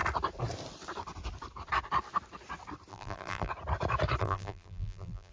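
Dog panting hard and fast close to the microphone, tired out from a long run. The panting stops near the end.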